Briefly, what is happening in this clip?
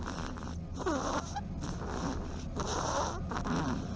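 Hazel dormouse calling.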